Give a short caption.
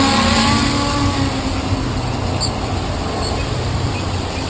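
Flyduino nanoquad's small motors and propellers buzzing in flight.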